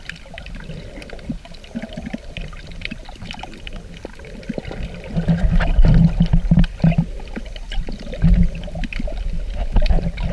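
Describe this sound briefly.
Muffled water noise heard through an underwater camera near the surface: low sloshing and gurgling.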